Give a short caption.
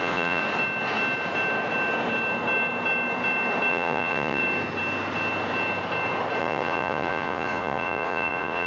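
Level-crossing warning bell ringing steadily while a Canadian Pacific freight led by GE AC4400CW diesel locomotives approaches.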